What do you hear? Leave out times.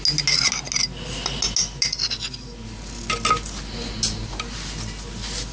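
Metal teaspoon clinking and scraping against a small bowl while paprika is scooped and sprinkled.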